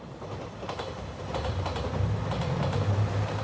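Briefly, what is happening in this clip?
JR Shikoku 2700 series diesel limited express train passing.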